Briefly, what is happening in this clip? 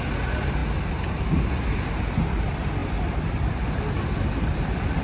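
Busy city street ambience: a steady wash of road traffic noise with a low rumble.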